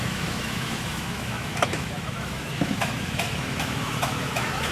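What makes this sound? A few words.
street ambience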